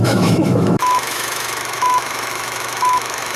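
Car interior noise for about a second, cut off suddenly; then film-leader countdown beeps, short single tones one per second, four in all.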